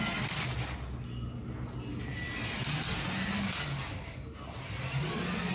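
Motorized LEGO Technic Bugatti Chiron driving: its LEGO L motor and plastic gear train whir and rattle, the pitch rising and falling several times as it speeds up and slows, with a few sharp clicks.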